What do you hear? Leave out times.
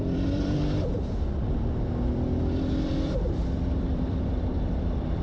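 Turbocharged 2JZ-GTE straight-six engine of a 1996 Lexus SC300, heard from inside the cabin, pulling hard through the gears of its CD009 six-speed.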